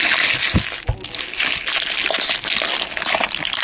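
Foil trading-card pack wrappers being crumpled and torn open by hand, an irregular crinkling and crackling that comes in bursts. Two dull low bumps sound about a second in.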